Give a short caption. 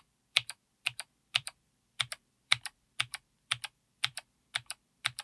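Mechanical keyboard with Kailh BOX Night Firefly clicky switches, MT3-profile PBT keycaps, an FR4 plate and an aluminium case. It is typed on fast, with continuous overlapping clicks.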